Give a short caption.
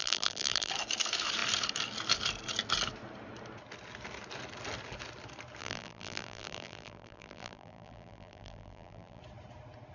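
Plastic courier mailer bag crinkling as it is handled.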